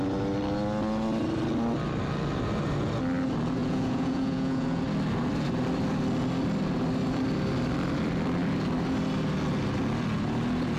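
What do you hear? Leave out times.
Several dirt bike and ATV engines running and revving loudly together.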